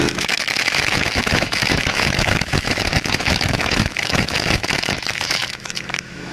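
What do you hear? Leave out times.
Turbo V8 boat engine running hard at speed with a steady note, the hull rushing through the water.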